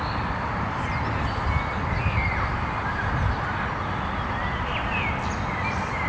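Open-air background: a steady low rumble and hiss, with short bird chirps scattered through it.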